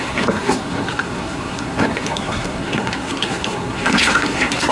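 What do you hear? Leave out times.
Puppies scrambling about in a hard plastic paddling pool.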